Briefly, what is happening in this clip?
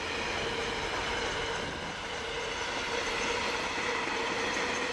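Freight train of container wagons rolling past at speed.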